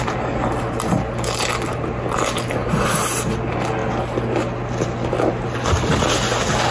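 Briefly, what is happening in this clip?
Close-miked eating: biting into and chewing a vegetable taco, with scattered small crunches and crinkles.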